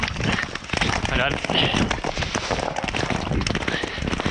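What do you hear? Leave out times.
A horse galloping, heard from the saddle: quick hoofbeats on turf with the rumble of wind and movement on the microphone.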